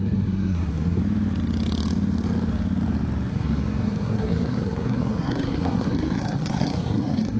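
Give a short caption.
ATV engine running under load on a rough dirt trail, its pitch rising and falling again and again with the throttle, with some rattling over the bumps.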